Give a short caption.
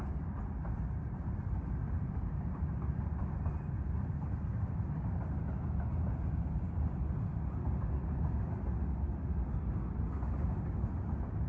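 Empty grain hopper cars of a long freight train rolling past, a loud steady rumble of wheels on rail.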